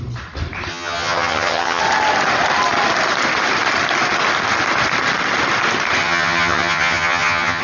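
Audience applauding, the clapping rising about half a second in after a short lull, holding steady and easing off near the end.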